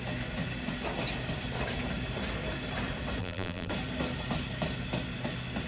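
A freight train's covered hopper wagons rolling past at speed: a steady rumble with the clickety-clack of the wheels over rail joints, several clicks a second from about a second in.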